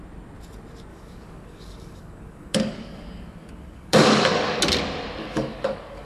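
A hammer striking a metal punch held on a workpiece on a wooden block. Two blows about a second and a half apart, the second the loudest and ringing on, then a few lighter taps.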